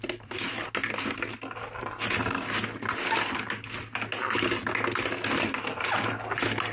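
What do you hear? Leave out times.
Glass marbles clicking and rattling as they climb a cardboard stair-step lift and roll through cardboard funnels and tracks: dense, irregular ticks and clacks, over a low steady hum.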